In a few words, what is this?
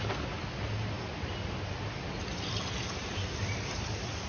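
pouring water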